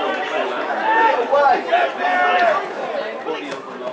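Several spectators' voices chattering and calling out, no words clear.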